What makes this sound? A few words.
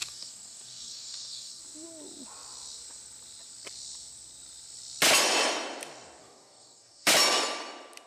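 revolver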